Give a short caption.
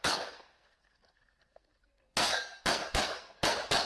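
Pistol shots fired in quick pairs and short strings, about two dozen in all.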